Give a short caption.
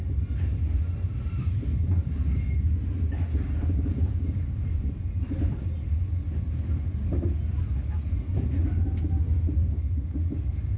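Passenger train running along the track: a steady low rumble, with a few sharp clicks here and there.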